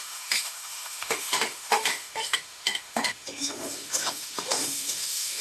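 Chopped onion and green chillies sizzling in hot oil in a kadai as they go in, stirred with a slotted spatula that scrapes and clicks against the pan again and again.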